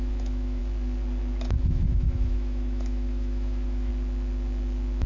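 Steady low electrical hum with a few faint computer-mouse clicks scattered through, and soft low thumps about two seconds in and again near the end.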